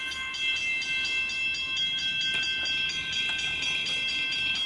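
Railroad level-crossing warning bell ringing rapidly and steadily, about five strikes a second, its ringing tones held between strikes.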